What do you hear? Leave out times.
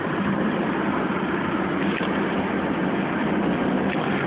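Steady road and engine noise heard inside a moving car.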